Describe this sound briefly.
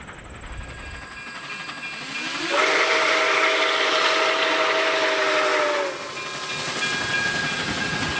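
Nickel Plate Road 765, a 2-8-4 Berkshire steam locomotive, blowing its steam whistle: one long blast of several notes sounding together, sliding up in pitch as it opens.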